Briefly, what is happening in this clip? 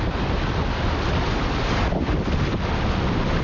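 Strong wind buffeting the microphone, over a steady rush of water.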